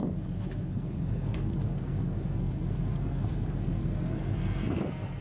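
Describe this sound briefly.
Wind buffeting the microphone.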